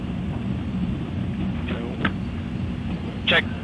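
Steady low rumble of an Atlas IIAS rocket's engines in powered flight, heard from a distance, under short bits of launch-control radio talk.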